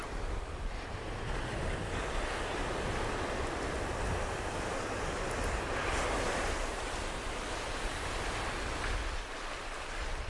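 Ocean surf breaking and washing up the beach, with wind buffeting the microphone. The wash swells to its loudest about six or six and a half seconds in.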